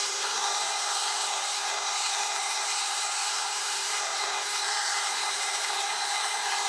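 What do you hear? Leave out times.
DeWalt DW618 handheld router running continuously as its bit routes out the background wood of a carved sign, a loud steady whine over the rasp of the cut.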